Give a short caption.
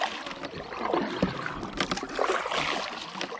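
Kayak paddle strokes: a double-bladed paddle dipping and pulling through lake water on alternate sides.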